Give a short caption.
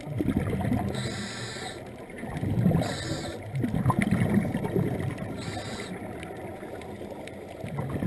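Scuba regulator breathing heard underwater.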